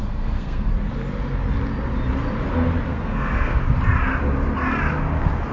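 A crow cawing three times in quick succession, each call short and harsh, over a low steady outdoor rumble.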